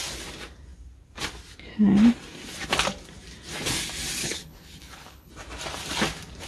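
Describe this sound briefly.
Rolled diamond painting canvas in its plastic film being unrolled and handled: rustling and crinkling of plastic and canvas in several short bouts.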